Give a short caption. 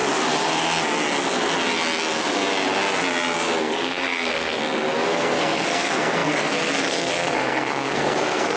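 Several 150 cc four-stroke underbone racing motorcycles lapping a circuit at full throttle, their engine notes overlapping. The pitch climbs and falls over and over as the bikes accelerate out of corners and slow into them.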